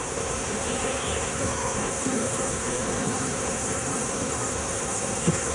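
Honey bees buzzing steadily around an open hive, the even drone of many bees.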